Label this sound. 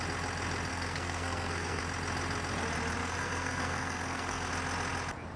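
tow truck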